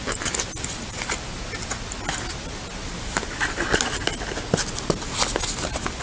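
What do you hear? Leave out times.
Hands handling a smartphone and its plastic case: scattered small clicks, taps and rustles.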